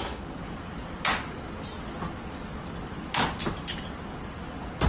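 Several sharp knocks and thumps on a plastic cutting board as knives and a large block of raw beef are handled, with a cluster of quick knocks in the middle and the heaviest, deepest thump near the end.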